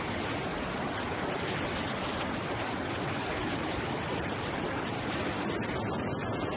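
Chicken-feet peeling machine running: a loud, steady rushing din of machinery and water.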